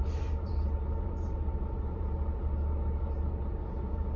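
MAN D2866 six-cylinder diesel of a Van Hool newA360 city bus running at a steady drone, heard from inside the bus. A brief hiss comes in the first half-second.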